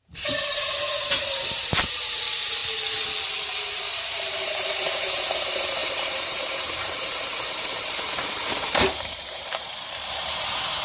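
Kitchen faucet running a steady stream of water into a saucepan, a loud rushing splash with a faint tone slowly falling in pitch as the pot fills. A knock comes about two seconds in, and a louder one about nine seconds in. The sound starts and stops abruptly.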